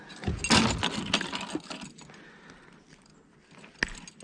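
Clinking and rattling of fishing gear being handled, loudest in the first two seconds, with one sharp click about four seconds in.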